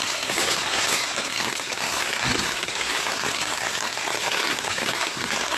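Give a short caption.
Steady rain pattering, an even hiss of drops.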